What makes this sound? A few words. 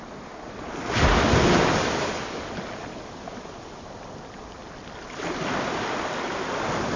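sea waves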